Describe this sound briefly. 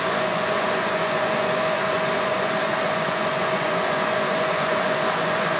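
AEG Electrolux Nimble bagless upright vacuum cleaner running steadily while vacuuming carpet.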